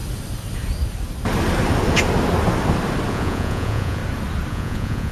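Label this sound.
motor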